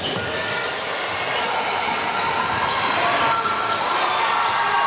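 Basketball bouncing on a gym floor during play, a series of short thuds, with the chatter of players and spectators.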